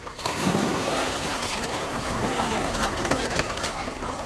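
Rushing, bubbling water noise with small crackles, starting about half a second in and then holding steady, as divers enter the water.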